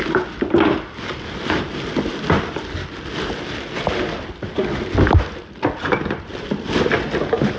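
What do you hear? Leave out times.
Trash and debris being handled and cleared: irregular crinkling, rustling and clattering.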